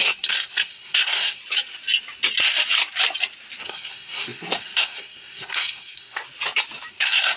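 Steel spades digging into stony, gravelly soil: the blades scrape and chink against stones in repeated, uneven strokes, about one or two a second.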